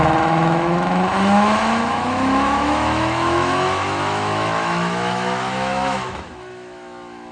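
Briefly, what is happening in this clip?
Supercharged 2020 Mustang GT's V8 at full throttle on a chassis dyno, its pitch climbing steadily as it pulls up through the revs.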